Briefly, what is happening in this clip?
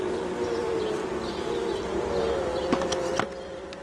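Honeybees buzzing around an opened mating nuc, one bee flying close so that its buzz wavers up and down in pitch.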